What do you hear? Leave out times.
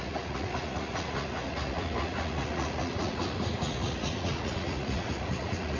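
Freight train of tank cars rolling past: a steady rumble of steel wheels on rail with light, repeated clicking.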